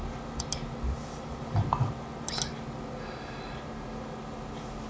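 Computer mouse buttons clicking faintly, two quick double clicks about a second apart, over a low steady hum.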